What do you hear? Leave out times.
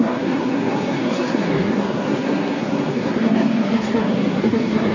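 SOR NB 12 city bus's diesel engine idling steadily while the bus stands still, a low hum heard from inside the passenger cabin, with a few faint clicks.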